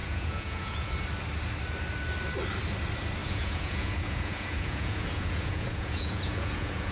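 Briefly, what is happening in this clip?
A few short, high, falling bird chirps.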